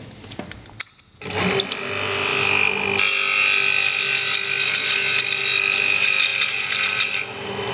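Pool pump's electric motor switched on about one and a half seconds in and running, its cooling fan scraping against the fan hood: a high scraping noise over a steady motor hum, strongest through the middle and easing near the end. The noise means the fan hood has been pushed out of place so the fan rubs on it, not that the pump is broken.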